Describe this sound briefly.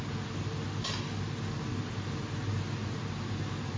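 Steady low hum of commercial kitchen ventilation running, such as the extractor hood fan.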